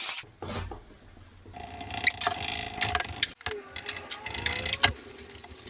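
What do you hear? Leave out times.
Cordless ratchet whirring in short runs as bolts are undone on the timing-belt end of an engine.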